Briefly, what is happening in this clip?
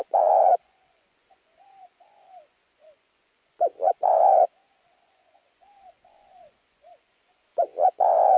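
Spotted dove cooing.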